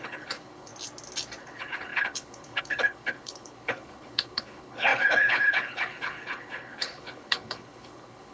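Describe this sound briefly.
Rotary encoder on a Rev O Mate circuit board turned by hand, clicking through its detents in several short runs of rapid clicks.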